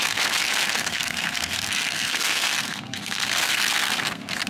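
Takeaway food packaging crinkling and rustling as it is handled close to the microphone, with a short pause about three seconds in.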